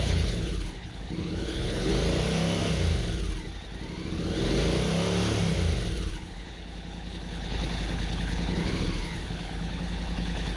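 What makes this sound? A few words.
motorcycle engine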